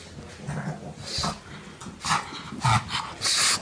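A pug's noisy breathing in several short, airy bursts that get louder and closer in the second half.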